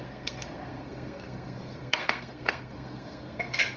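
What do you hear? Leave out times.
Light, sharp clinks of a glass bowl and a ceramic mixing bowl knocking together, about half a dozen scattered through.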